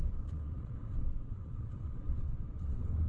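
Steady low rumble in the cabin of a RAM 1500 pickup as it drives, from its 5.7-litre Hemi V8 and the road.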